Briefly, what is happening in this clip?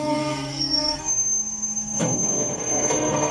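WAG-12B electric locomotive running with a steady hum and a high whine as it eases against a freight wagon during coupling.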